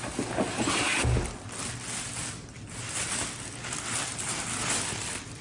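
Plastic packaging bags crinkling and rustling as items are lifted out of a soft tool bag, with a dull thump about one and a half seconds in.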